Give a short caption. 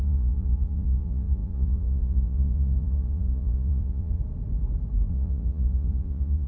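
Car driving on a road, heard from inside the cabin.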